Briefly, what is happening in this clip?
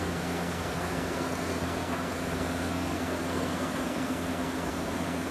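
Mattison rotary knife lathe and its workshop machinery running steadily with a low hum and hiss, idling while the post is loaded, with no cutting heard.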